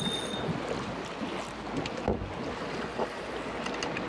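Wind and sea noise around a small boat at sea, steady throughout, with a single knock about two seconds in and a few light clicks near the end.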